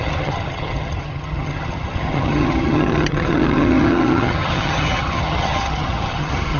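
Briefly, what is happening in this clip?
Off-road motorcycle engine revving under varying throttle, its pitch swinging up and down in repeated short bursts over a steady bed of engine and wind noise.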